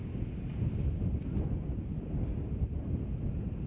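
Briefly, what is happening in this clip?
Wind buffeting the microphone: a loud, uneven low rumble, with a few faint clicks.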